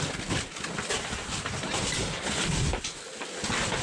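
Irregular rustling and scraping of fabric and gear handled close to the microphone, in short uneven bursts with no steady tone.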